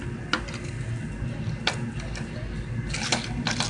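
A handful of sharp, isolated clicks, about a second apart and closer together near the end, from a small hook grabber tool being handled and worked, over a faint low hum.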